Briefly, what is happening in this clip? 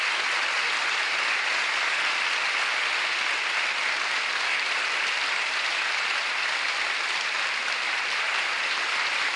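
Audience applauding: a faint hum.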